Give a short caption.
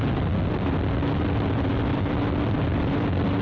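Offshore racing powerboat's engines running flat out at steady speed: a loud, unbroken drone with a held engine note that wavers slightly, mixed with rushing wind and water noise.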